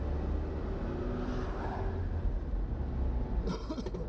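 Steady engine and tyre rumble of a vehicle heard from inside its cab at highway speed. An oncoming car swishes past about one and a half seconds in, and there are a couple of brief clicks near the end.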